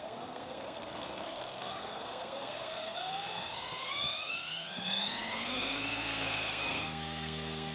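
Radio-controlled model helicopter's motor and rotor spooling up: a whine that rises steadily in pitch and grows louder for about six seconds, then holds at a steady pitch as the rotor reaches about 2,400 rpm.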